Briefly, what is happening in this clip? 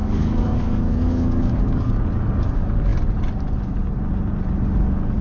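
2017 Ford Raptor's twin-turbo EcoBoost V6 running under load from inside the cab as the truck drives a rough dirt track.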